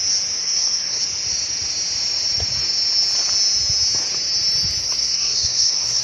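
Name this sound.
insects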